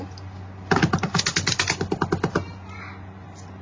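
A rapid run of about a dozen and a half sharp taps or clicks, about ten a second, lasting under two seconds.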